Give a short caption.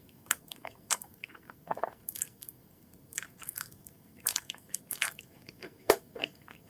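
A person chewing soft dessert close to the microphone: a steady run of moist mouth clicks and smacks, with a few louder clicks standing out.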